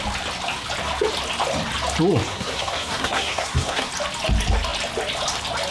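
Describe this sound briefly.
Steady rush of running water.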